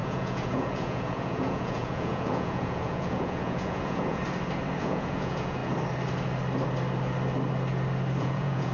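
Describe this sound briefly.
Diesel limited express train running at speed, heard from the driver's cab: a steady engine drone with light clicks from the wheels and track.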